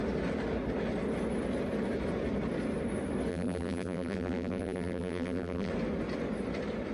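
A 5-inch gauge miniature railway train running on the track: a steady low noise that fades out near the end.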